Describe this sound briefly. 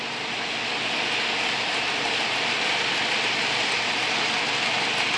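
HO scale Athearn Blue Box GP40 model locomotive running with a short freight train: a steady whir of its motor and gears with the cars rolling on the track.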